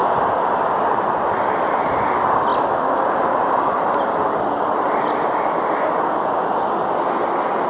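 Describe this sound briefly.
Cedar waxwings giving their very high, thin calls: a run of short, slightly arched notes, in two bouts, over a steady low background rumble.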